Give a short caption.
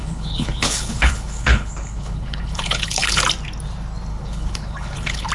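Liquid fabric dye trickling and dripping as a sponge is worked in a bowl of dye.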